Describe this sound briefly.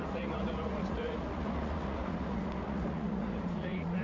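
Loud, steady machinery drone with a constant low hum, unbroken throughout, with scattered small clicks and taps of metal parts being handled.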